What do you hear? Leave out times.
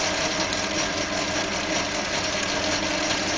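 Small Chinese metal lathe running steadily while a carbide insert tool turns a steel bar; the motor and gearing give a steady whine of several held tones over a continuous hiss of cutting.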